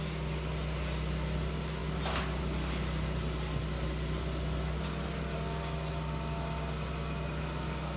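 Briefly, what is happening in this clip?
Heavy engine idling steadily with a constant low hum.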